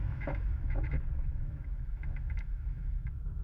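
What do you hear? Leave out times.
A Jeep's engine drones low as it crawls a rocky dirt trail, heard from a hood-mounted camera, with scattered knocks and rattles.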